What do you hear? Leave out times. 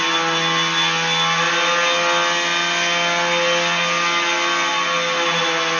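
Small drone in a spherical cage spinning up its propellers.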